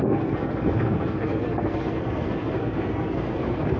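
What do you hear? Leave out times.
A ship's engine droning steadily under way, one constant hum beneath rushing water and wind, with a few brief louder gusts.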